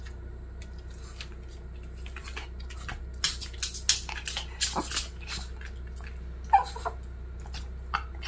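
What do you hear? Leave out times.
Pomeranian fidgeting for a treat.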